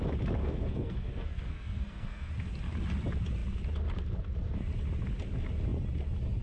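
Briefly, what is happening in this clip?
A mountain bike with Maxxis Minion DHR knobby tyres rolling over dirt singletrack, heard from a handlebar-mounted GoPro. A steady low rumble of tyres and wind buffeting on the microphone runs under scattered short clicks and rattles from the bike and the trail.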